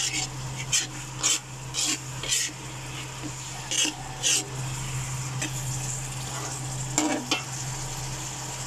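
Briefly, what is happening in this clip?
Metal spatula scraping and clinking against a wok as pork binagoongan (pork in shrimp paste) is stirred, with the oily sauce sizzling steadily underneath.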